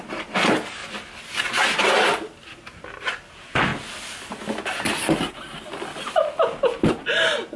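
Cardboard flaps of a shipping case rubbing and scraping as the box is pulled open, in several separate bursts.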